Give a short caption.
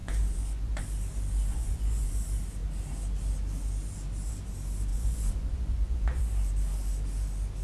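Pen drawing on an interactive whiteboard screen.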